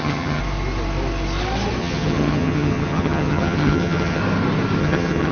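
Motor vehicle engine sound running steadily, shifting and rising in pitch from about one and a half seconds in, then cutting off abruptly near the end.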